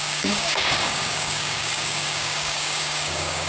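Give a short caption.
A target recurve bow shot: the string is released with a sharp snap.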